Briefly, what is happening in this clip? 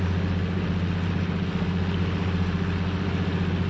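Outboard motor of a bass boat running steadily at cruising speed, an even drone that holds the same pitch throughout, over a rush of wind and water.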